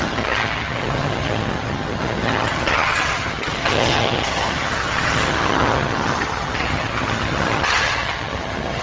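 Ice hockey play in a rink: skate blades scraping and carving the ice, with scattered knocks and thuds of sticks, puck and boards.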